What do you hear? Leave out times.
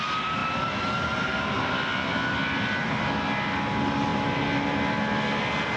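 Boeing 757-200 jet engines: a steady jet hiss at taxi power.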